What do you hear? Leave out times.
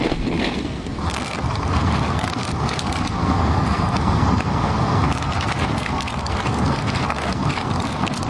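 Canister gas stove burning with a steady hiss under its pot of water, which is coming to a hard boil.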